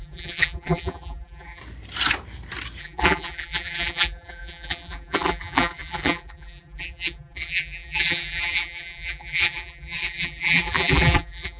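Cardboard DVD packaging being handled: irregular rustling and scraping, with two sharp clicks about five and a half seconds in and the loudest rustle near the end.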